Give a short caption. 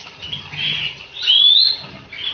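A group of Moroccan goldfinches (European goldfinch, parva race) chirping and twittering.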